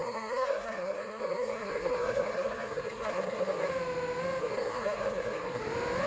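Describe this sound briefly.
FPV drone's brushless motors whining steadily.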